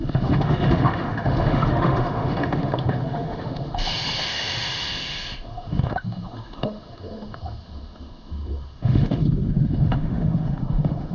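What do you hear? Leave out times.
A scuba diver breathing through a demand regulator underwater.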